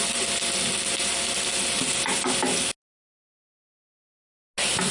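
Sliced onions sizzling in butter and oil in a non-stick frying pan as a wooden spoon stirs them, with light clicks and scrapes of the spoon against the pan. The onions are partway through softening and starting to brown. About three seconds in the sound cuts out completely for roughly two seconds, then the sizzling resumes.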